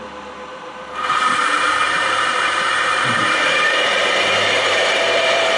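5 hp Columbo CNC router spindle starting about a second in and spinning up under inverter control toward about 6,000 rpm (just over 100 Hz). It makes a steady whirring hiss, mostly from its cooling fan, with a few faint steady whining tones, getting a little louder as it speeds up.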